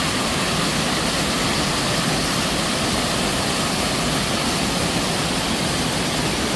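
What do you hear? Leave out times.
Small waterfall cascading over boulders in a mountain stream: a steady, even rush of falling and splashing water.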